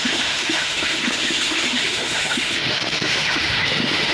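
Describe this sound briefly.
Small fire of dry bamboo leaves and twigs burning with a faint hiss and scattered light crackles, swelling slightly as the flames take hold.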